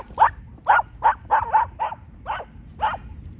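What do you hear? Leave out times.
Dogs barking during rough play.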